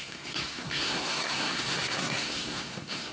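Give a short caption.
Brown wrapping paper being ripped and pulled off a large cardboard box in repeated rustling tears, with scissors cutting into the paper.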